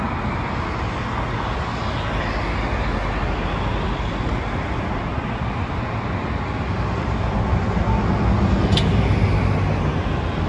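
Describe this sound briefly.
Road traffic noise.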